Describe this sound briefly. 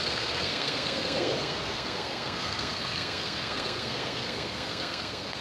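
Steady hiss of freezing rain falling on ice-glazed trees and snow.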